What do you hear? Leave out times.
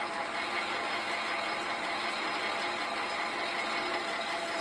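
Small metal lathe running steadily, spinning a machined lap charged with 500-grit lapping compound inside an engine cylinder bore that is worked back and forth over it by hand. A steady machine whine over an even hiss, with no change in speed.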